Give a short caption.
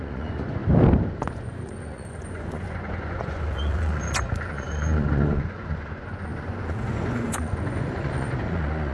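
Motorcycle riding slowly, its engine and road noise running steadily.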